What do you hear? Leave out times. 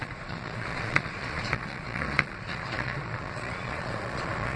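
Steady running noise of an R160B subway car heard from inside as it travels at speed.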